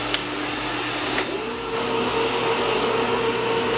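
Bread machine being set to mix: a couple of button clicks, then a single high beep of about half a second. The machine's kneading motor then starts with a steady hum, over a constant background hum.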